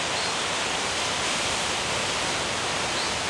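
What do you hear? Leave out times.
Steady rushing ambient noise, even and unbroken.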